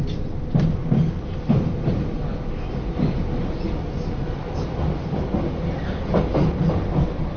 "Friday morning metro and soundwalk in Paris in the time of COVID19": Soundwalk
Friday, October 16th 2020: Paris is scarlett zone for COVID-19 pandemic.
One way trip walking from Airbnb flat to the metro 7 from Stalingrad to Jussieu and short walking to Sorbonne Campus for Rencontres nationales recherches en musique
Start at 8:46 p.m. end at 10:33 p.m. duration 46’37”
As binaural recording is suggested headphones listening.
Path is associated with synchronized GPS track recorded in the (kmz, kml, gpx) files downloadable here:
For same set of recording go to:
Loc=51267
Île-de-France, France métropolitaine, France, 16 October 2020, ~09:00